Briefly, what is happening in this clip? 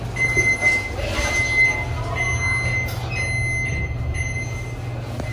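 Hitachi passenger lift car.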